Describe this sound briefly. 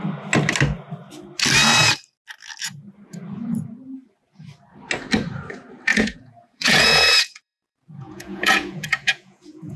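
Panasonic cordless driver with a 10 mm socket running in short spurts as it backs bolts out of a spring balancer's metal housing.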